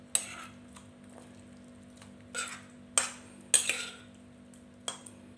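Utensil clinking and scraping against a bowl as buni berries are emptied out of it into a stone mortar: about half a dozen sharp clinks at uneven intervals.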